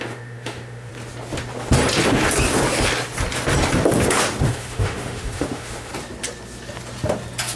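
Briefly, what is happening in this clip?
Scattered knocks and clicks over a steady low hum.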